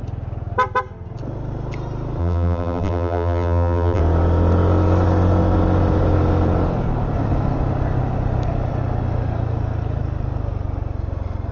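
Two quick horn toots about half a second in, then the engine of a Yamaha NMAX scooter, a 155 cc single-cylinder, rising in pitch and volume as it pulls away and easing off a few seconds later, over steady low rumble from wind on a helmet-mounted microphone.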